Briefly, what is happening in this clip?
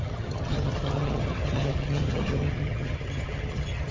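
Diesel engines of a JCB 3DX backhoe loader and a Mahindra 475 DI tractor running steadily at work.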